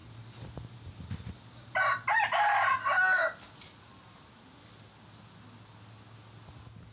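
Rooster crowing once, a loud call about one and a half seconds in that lasts about a second and a half: a short first note followed by longer drawn-out ones.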